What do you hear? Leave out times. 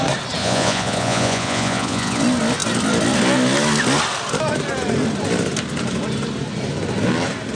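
Dirt bike engines revving hard, pitch climbing and falling repeatedly as the bikes work over rocky ground, with people's voices mixed in.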